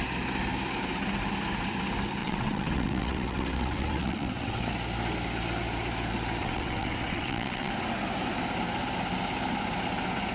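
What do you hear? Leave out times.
Swaraj tractor's diesel engine running under load as it hauls a loaded trolley up a sandy slope, its low note shifting several times as the load changes.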